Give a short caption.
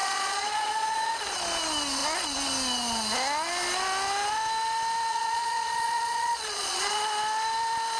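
Small two-stroke nitro engine of an RC buggy, heard from on board the car, running at high revs. Its pitch drops each time the throttle is lifted and winds back up as it accelerates again, about half a dozen times.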